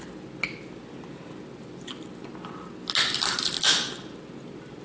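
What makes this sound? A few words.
crab shell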